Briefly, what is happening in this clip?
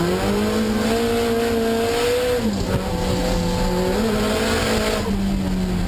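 Drift car engines revving hard, pitch rising and falling again and again as the throttle is worked through slides on a wet track.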